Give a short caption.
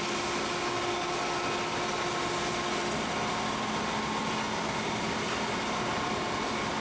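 Balemaster auto-tie baler's hydraulic power unit running, its electric motor and hydraulic pump giving a steady hum with several held tones.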